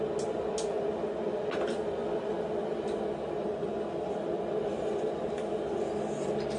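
A few light metallic clicks and taps of tongs and a hot steel bar against a steel bending fork as the bar is bent into a loop. They sit over a steady shop drone.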